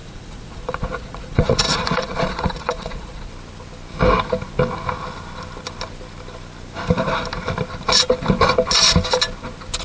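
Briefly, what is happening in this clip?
Close rustling and handling noise in three irregular bursts of crackles and clicks, the sound of the gun and its mounted camera being shifted and held.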